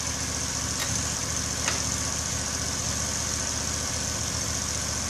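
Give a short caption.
Norwood LumberMate LM29 portable sawmill's gasoline engine idling steadily.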